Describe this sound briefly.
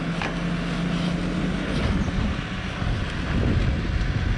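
Scattered clicks and knocks of a helmet being hooked onto a small key-operated Yamaha helmet lock under a motorcycle seat, with the key being worked. They sound over a steady low rumble.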